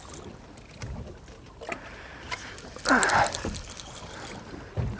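Sea water lapping and sloshing against the hull of a small boat, louder for a moment a little after three seconds in.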